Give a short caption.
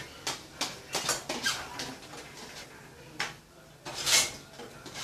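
Scattered knocks and clatter of kitchenware being handled off-screen.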